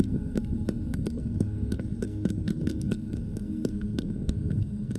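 Dried corn being shelled by hand, two cobs rubbed together so that kernels break off and drop with many quick, irregular clicks, several a second, into an upturned helmet. A steady low hum runs underneath.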